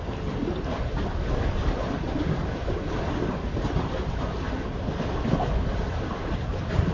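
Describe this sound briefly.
Steady outdoor background noise with a low rumble and no distinct calls.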